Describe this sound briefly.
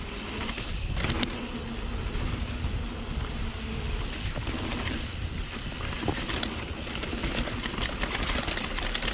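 Fast mountain-bike descent on a 2018 YT Capra AL 27.5: wind buffeting the helmet-mounted camera and the tyres rolling over a dirt trail, with knocks from bumps and landings now and then.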